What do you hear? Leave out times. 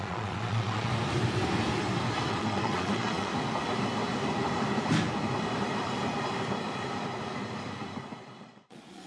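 Freight trains of container wagons, hauled by JR Freight EF210 electric locomotives, running over a level crossing.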